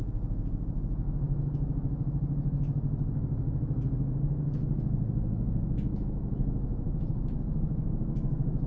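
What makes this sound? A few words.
aircraft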